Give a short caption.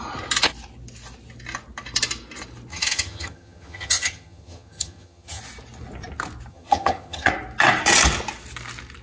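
Metal wrench clicking and clinking on the bolts of a car's clutch pressure plate as they are loosened one by one around the plate, in scattered short taps.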